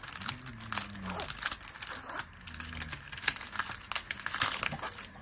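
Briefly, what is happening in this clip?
Thin clear plastic packaging crinkling and crackling as it is handled and opened to take out cling rubber stamps: a continuous run of small sharp crackles.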